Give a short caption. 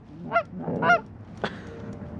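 Geese honking.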